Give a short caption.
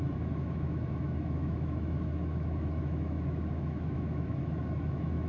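Steady cabin drone of a Boeing 737-800 in flight, heard from a seat over the wing: a deep, even hum from its CFM56 jet engines mixed with the hiss of airflow past the fuselage, with faint steady whining tones above it.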